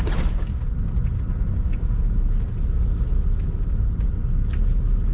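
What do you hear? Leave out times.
Steady low rumble of a car driving slowly, its engine and tyres on the road.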